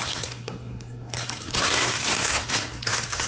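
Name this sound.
plastic bag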